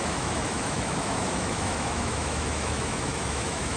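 Water from a cone-shaped fountain splashing steadily down its sides into the basin, a continuous even rush.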